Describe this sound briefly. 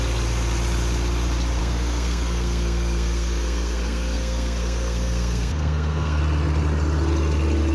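Wille 455 compact loader's diesel engine running steadily while its front-mounted Vila 202 rotary brush sweeper scrubs grit off an asphalt path, a hissing scrape over the engine note.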